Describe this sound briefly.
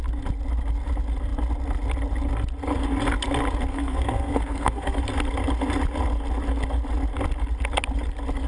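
Wind buffeting a helmet-mounted camera's microphone as a cyclocross bike is ridden at race speed: a loud, steady rumble, with brief knocks from the bike over rough ground.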